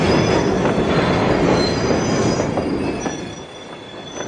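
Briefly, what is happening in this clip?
Freight train of covered hopper cars rolling slowly past, steel wheels squealing and screeching against the rails over the rumble of the trucks.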